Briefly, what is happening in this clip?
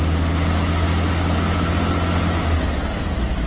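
Dodge M37's flathead inline-six engine idling after its first start.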